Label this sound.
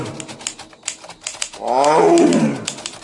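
typewriter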